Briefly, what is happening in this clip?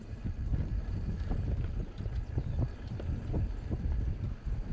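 Mountain bike rolling fast down a dirt trail: tyres rumbling on the packed dirt and the bike rattling and knocking over bumps and roots.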